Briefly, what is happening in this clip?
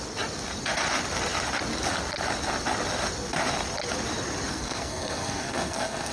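Steady chorus of insects in the background.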